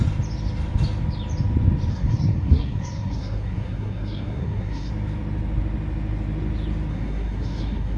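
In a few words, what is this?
bird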